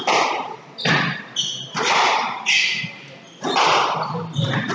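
Squash ball struck by rackets and cracking off the front wall in a fast rally, a sharp hit about every half second to a second, with short high squeaks of court shoes on the wooden floor in between.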